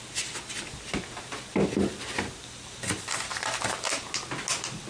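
Handling of a vinyl LP's cardboard jacket and paper sleeve: a series of irregular rustles, scrapes and clicks as the album is turned over and the record drawn out.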